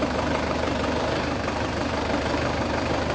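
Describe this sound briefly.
Sonalika DI 750 tractor's diesel engine running steadily.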